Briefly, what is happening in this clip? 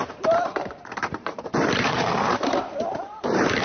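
Skateboard run through repeated slappy grind attempts: wheels rolling on concrete, trucks scraping along the curbs, and the board clattering on landings and bails.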